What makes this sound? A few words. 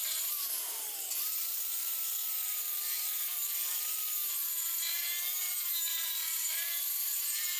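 angle grinder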